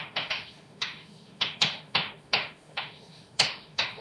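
Chalk writing on a chalkboard: a quick, uneven run of short tapping strokes, about three or four a second, as letters are chalked onto the board.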